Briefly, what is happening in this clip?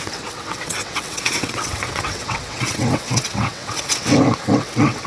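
A rottweiler-mix puppy and its collie-mix mother play-fighting.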